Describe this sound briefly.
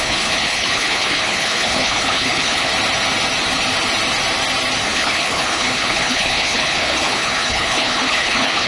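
Vertical band sawmill running steadily as its blade cuts lengthwise through a teak log on the rail carriage.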